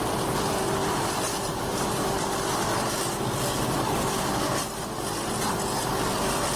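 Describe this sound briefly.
Truss screed vibrator running steadily, its motor and vibrating beam giving a continuous mechanical drone with scattered rattles.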